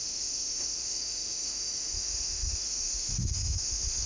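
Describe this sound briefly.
Steady, unbroken high-pitched drone of insects, typical of a summer cicada chorus.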